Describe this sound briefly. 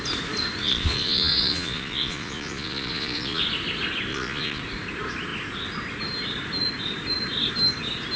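Birds calling in runs of short, high chirps, with a few warbled phrases, over a faint steady outdoor background hiss.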